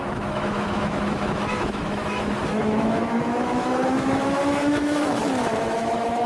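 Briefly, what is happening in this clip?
Honda S2000 F20C engines with cold-air intakes and single exhausts. They run at a steady drone.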